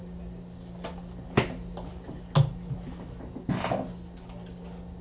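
Desk handling sounds: a handful of sharp knocks and clacks as cards and small objects are set down and moved on a tabletop, the loudest a little under halfway through, followed by a few faint ticks, over a steady low hum.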